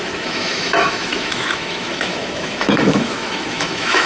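Kitchen sounds while cooking: a steady sizzling hiss from a pan on the stove, with a few sharp knocks of pans and utensils, the loudest about a second in and near three seconds in.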